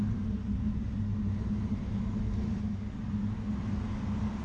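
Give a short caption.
Steady low rumble of wind and road vibration on a bicycle-mounted camera riding in the rain.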